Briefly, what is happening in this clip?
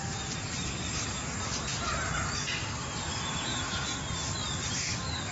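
Small birds chirping and calling over a steady outdoor background hiss, with a short whistled note early on and a couple of faint knocks.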